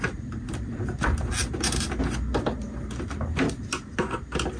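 Scattered light clicks and taps from hands and a screwdriver working on the plastic case of an APC Back-UPS 1400 uninterruptible power supply. The sharpest click comes about a second in.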